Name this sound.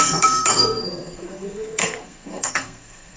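stirring in wok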